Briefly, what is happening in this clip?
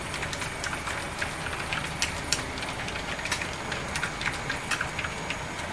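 Model railroad freight cars rolling past: a faint, rapid, uneven clatter of small clicks from their wheels running over the track, with a faint steady high whine underneath.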